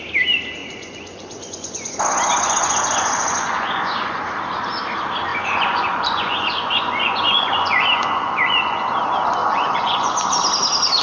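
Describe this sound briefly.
Several small songbirds chirping and singing in quick, trilled phrases.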